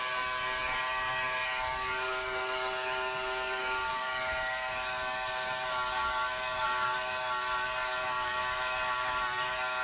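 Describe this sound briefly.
Electric hair clippers running with a steady buzz while cutting line designs into short hair.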